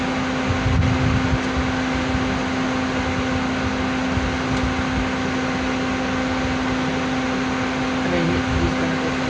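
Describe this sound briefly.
Steady mechanical hum with a hiss over it, like a fan or a motor running.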